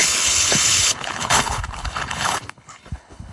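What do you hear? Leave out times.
A paper sack of grey cement handled over a flexible plastic builder's tub.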